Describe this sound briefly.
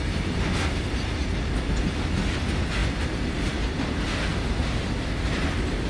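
Freight train of BTPN tank wagons rolling slowly past while climbing a steep grade.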